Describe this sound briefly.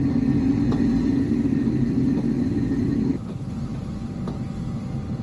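Commercial gas wok burner running with a steady, low rush of flame under the wok, with light scrapes and taps of the ladle as greens are stir-fried.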